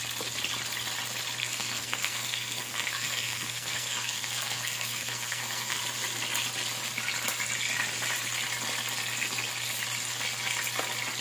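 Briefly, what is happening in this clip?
Chicken pieces deep-frying in hot oil in a wok: a steady crackling sizzle of bubbling oil.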